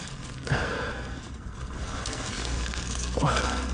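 Landing net being worked through the water around a hooked carp, with soft swishing and handling noise: two louder whooshes, about a second in and near the end, and a low rumble building in the second half.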